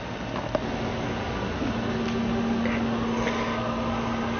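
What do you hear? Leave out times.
Steady background hum of a large indoor hall.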